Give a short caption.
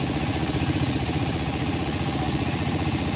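Engine of a wooden river motorboat running steadily at an even pitch, heard from aboard the boat.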